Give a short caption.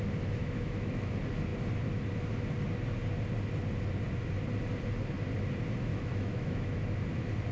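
John Deere S540 combine running while harvesting corn: a steady machine drone with a faint steady whine.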